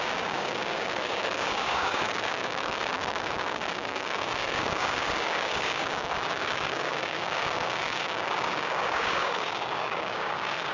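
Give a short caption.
Saab JAS 39 Gripen's single Volvo RM12 jet engine running at high power on the runway, loud and steady.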